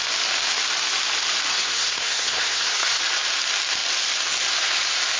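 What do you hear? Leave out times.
Vegetables frying in olive oil in a nonstick frying pan, a steady sizzle throughout.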